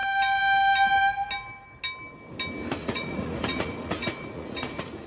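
Train horn blowing a steady note for about two seconds while a ringing clang repeats about twice a second. After that, railcar wheels rumble and clack on the track as the train passes.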